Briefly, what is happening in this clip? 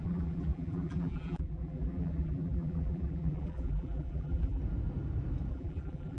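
Steady low rumble of a moving train heard inside the passenger carriage, with scattered clicks and knocks in the first part.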